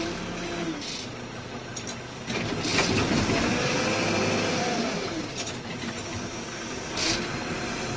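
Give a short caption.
Backhoe loader's diesel engine running under load, its pitch rising and falling repeatedly as the machine is worked, with a few sharp knocks from the machine.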